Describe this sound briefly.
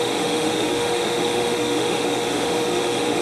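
British Rail Class 92 electric locomotive's equipment running: a loud, even whirr with a steady humming tone, like cooling fans.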